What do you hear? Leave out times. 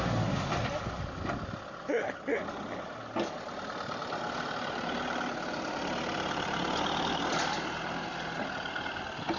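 Kubota M6040SU tractor's diesel engine running under load as it pushes sand with its front dozer blade, the revs rising and falling.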